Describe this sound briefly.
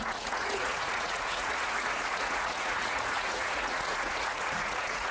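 Audience applauding.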